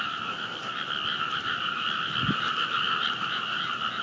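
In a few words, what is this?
frog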